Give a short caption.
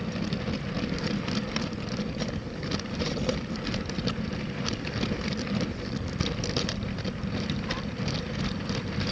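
Toy LEGO train running along plastic track: a dense, steady clatter of plastic wheels over the rails and track joints, over a faint steady hum.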